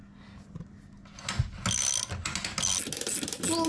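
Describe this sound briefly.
Ratchet wrench with an extension and socket clicking rapidly as it turns the winding bolt of a garage door torsion spring, winding up the spring tension. A few faint clicks come first.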